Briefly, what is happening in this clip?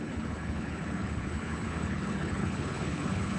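Diesel multiple-unit passenger railcar set running into the station and slowing, its engines and wheels growing louder.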